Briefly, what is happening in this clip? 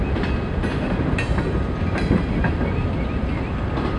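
Norfolk Southern freight train's cars rolling steadily past, their wheels clacking over the rail joints.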